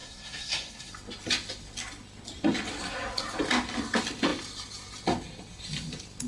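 Papers and small objects handled on a table close to the microphones: irregular sharp taps, clicks and knocks over soft paper rustling.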